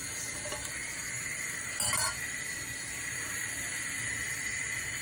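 Saucepan of vegetable soup on a gas hob, with a steady hiss throughout. A little over one and a half seconds in comes a short cluster of loud clinks, okra being tipped from a steel bowl against the pan, then a wooden spatula stirs the broth.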